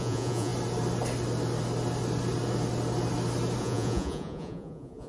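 A home heater's blower running with a steady low hum and rush of air. It switches off about four seconds in, the hum stopping at once and the air noise fading as it winds down.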